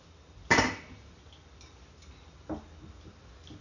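A single loud, sharp clack a little under a second in, ringing briefly, then a softer click near three seconds: cookware being handled at a gas stove.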